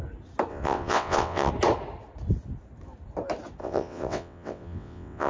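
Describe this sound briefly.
Mallet blows knocking plastic shelving parts together during assembly.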